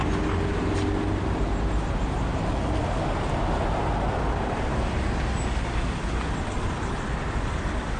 Geležinkelio stotis, Kaunas, Lithuania - City atmosphere interrupted by a car alarm
An older man was sitting alone in a parked car, apparently locked-in by his relatives. While waiting for them to return from wherever they've gone to, he occasionally set of a car alarm, probably by slight movements. Careful, the alarm sound is much louder than the surrounding atmosphere! Recorded with ZOOM H5.
Kauno apskritis, Lietuva, 13 May 2021